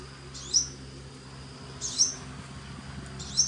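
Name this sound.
bird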